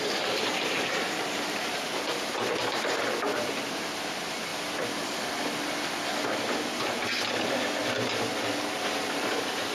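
Komatsu PC78MR-6 mini excavator digging a trench: its engine runs faintly and steadily under irregular clicks and rattles of soil and stones, thickest about two and a half to three and a half seconds in and again around seven to eight seconds in.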